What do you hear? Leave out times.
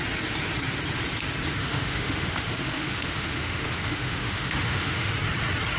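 Hail and rain falling steadily: a dense hiss with many scattered sharp clicks of hailstones striking hard ground, over a low rumble.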